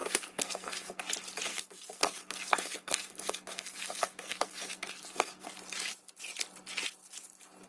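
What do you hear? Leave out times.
Gloved hand mixing ponytail radish (altari) with chili seasoning paste in a stainless steel bowl: a steady run of small, irregular wet crinkles and squishes as the radish and greens are tossed, over a faint steady hum.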